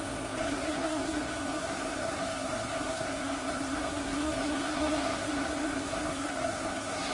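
Steady hum and hiss of an old video recording, with several constant tones and no distinct sounds over it.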